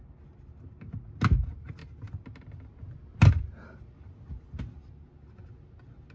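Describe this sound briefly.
Plastic clicks and knocks from a pry tool and hands working the tight plastic cover off a Tesla Model Y's rear-view mirror mount, where it is held by clips. Scattered small clicks.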